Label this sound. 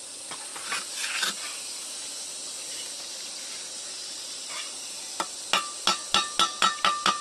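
hammer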